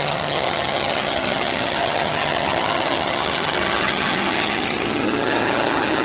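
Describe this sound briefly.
Classic diesel semi-tractor engines running as the trucks drive slowly past one after another.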